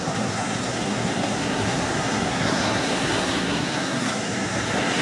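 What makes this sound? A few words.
ocean waves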